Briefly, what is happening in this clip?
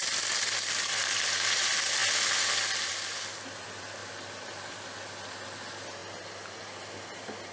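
Fresh spinach sizzling loudly in hot oil and garlic in a stainless-steel frying pan.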